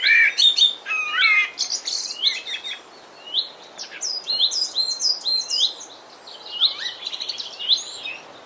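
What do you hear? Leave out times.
Songbirds chirping and singing: runs of quick, high, repeated chirps mixed with lower warbled phrases, over a faint steady background hiss.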